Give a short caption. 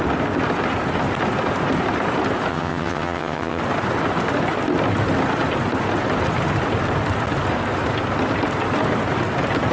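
Steady rain pattering on a window pane, a constant hiss with many small, sharp drop ticks scattered through it.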